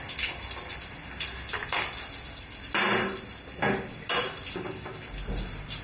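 Dishes and glassware being handled on a glass tabletop: about six separate clinks and knocks, the loudest about halfway through.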